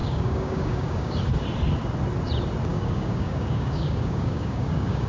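A small bird chirping: short, falling chirps about once a second, over a low, steady outdoor rumble of wind and distant traffic, with a brief thump about a second in.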